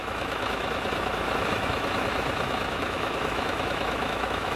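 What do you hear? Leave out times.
Engines of ambulances running as they move slowly through a yard.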